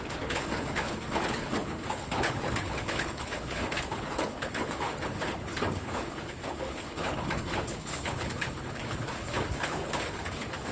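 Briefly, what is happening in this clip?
Rain falling and dripping onto leaves and pots as a dense patter.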